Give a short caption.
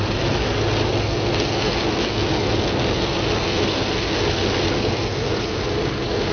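Heavy rain beating on a car's windshield and body, heard from inside the moving car, over a steady low hum of engine and road noise.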